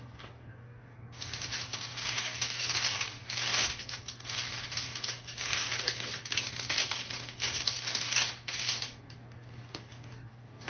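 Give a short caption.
Parchment paper crinkling and oven mitts rustling as a hot sourdough loaf is lifted out of a cast-iron Dutch oven by its paper sling, in irregular crackly stretches, over a steady low hum.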